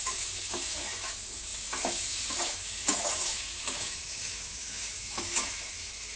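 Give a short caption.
Chopped tomatoes and onions sizzling in oil in a nonstick pan with a steady soft hiss, while a spatula stirs them and knocks and scrapes against the pan at irregular moments.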